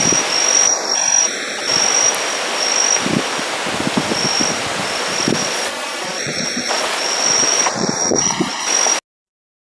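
Wind gusting over the microphone, with a high steady insect call running underneath and a few light clicks; the sound cuts off abruptly near the end.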